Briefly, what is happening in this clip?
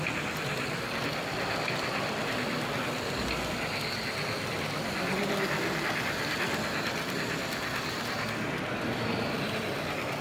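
Märklin H0 model trains running along the layout's track, a model steam locomotive hauling wagons, over the steady hum of a busy exhibition hall.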